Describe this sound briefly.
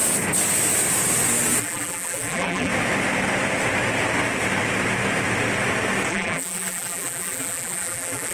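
Gravity-feed paint spray gun hissing steadily with compressed air as it sprays a car panel, over a low steady hum.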